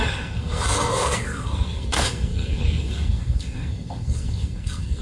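A person slurping and chewing instant noodles: a breathy slurp about a second in, then a sharp click about two seconds in, over a steady low hum.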